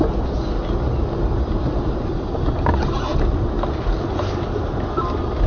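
Steady low rumble of a moving vehicle, as picked up by a dash camera, with a single loud thump near the end.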